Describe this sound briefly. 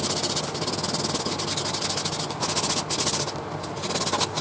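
Hand sanding the edges of a small wooden vase with sandpaper: a scratchy rasping hiss in runs of back-and-forth strokes with short pauses between them, breaking and rounding off the sharp edges.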